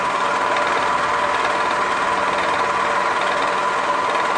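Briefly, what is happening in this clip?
Milling machine running with an end mill cutting a metal part while the rotary table feeds the part round in an arc. The sound is a steady machining noise with a constant whine.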